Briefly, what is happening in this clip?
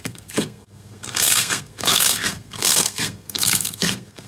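Hands stretching, squishing and pressing slime: irregular sticky crackles and pops, with crinkling from metal foil flakes mixed into the slime in the first part.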